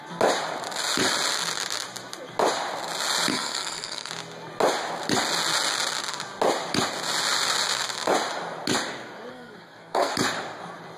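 Aerial fireworks bursting in quick succession, about fourteen sharp bangs roughly a second apart, with a crackling hiss from the burning stars between the bangs.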